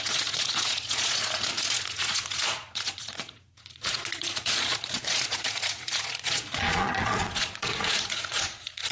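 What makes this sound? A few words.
plastic bag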